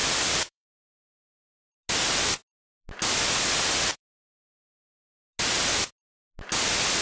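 Loud bursts of white-noise static that switch on and off abruptly, alternating a short burst with a longer one in a steady repeating pattern, with dead silence between.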